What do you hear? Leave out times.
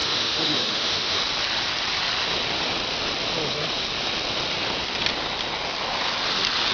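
VEX robot harvester's motors and treaded conveyor belt running, a steady whirring hiss as it drives forward collecting nuts.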